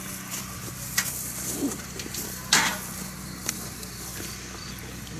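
A steady low hum with a few sharp knocks, the loudest about two and a half seconds in.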